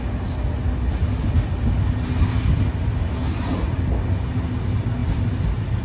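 Passenger coaches, including a ZSSK Bmz compartment coach, rolling slowly along the platform track: a steady low rumble of wheels on rails, with a few brief higher-pitched swells.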